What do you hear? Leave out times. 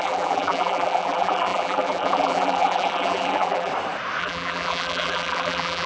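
High-speed electric trains passing at speed, with a steady rushing of wheels and air. The first is a close pass-by with a faint steady tone in the rush.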